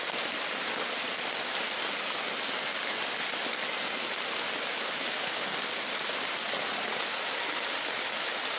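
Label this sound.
ambient noise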